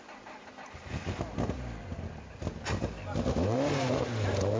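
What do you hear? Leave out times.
Rally car engine revving hard through rises and falls in pitch as it comes on.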